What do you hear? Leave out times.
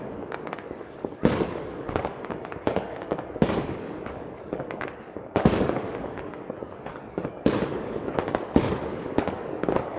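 Fireworks going off in quick, irregular succession, each bang trailing off into crackle.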